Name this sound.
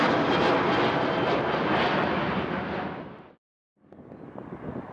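jet engine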